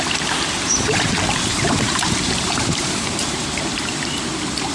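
Steady open-air background hiss with scattered light clicks and knocks.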